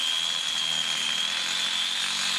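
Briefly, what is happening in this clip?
A miniature live-steam locomotive letting off steam: a loud, shrill hiss with one steady high tone through it that wavers slightly.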